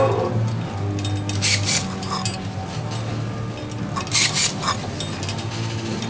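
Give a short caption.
Handheld electric ring-bending tool clamping metal rings around tomato stems.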